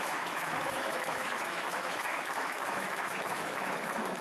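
Audience applauding, a steady clapping that eases off near the end.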